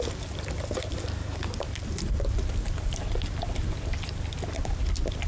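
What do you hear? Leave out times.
Large dog gnawing on a chunk of raw pork and bone, with irregular crunching, chewing and wet mouthing sounds.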